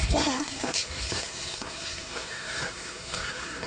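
A voice briefly at the start, then a faint outdoor background with a few soft knocks.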